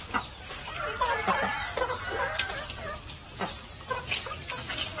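Rooster clucking softly: a run of short, quick calls from about a half to two and a half seconds in, followed by a few light clicks.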